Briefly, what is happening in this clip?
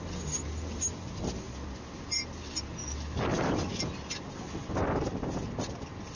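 Crane unloading sugarcane from a truck: a steady low engine hum under scattered light metallic clicks and clinks.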